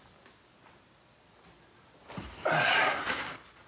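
A paper towel being torn from the roll: a loud ripping, rustling burst of about a second, a little past halfway through, after a quiet start.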